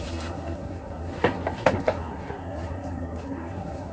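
A steady background hum runs throughout, with a few light knocks and clinks against a steel pan of spinach on the stove: three about one and a half to two seconds in, and a stronger one shortly before the end.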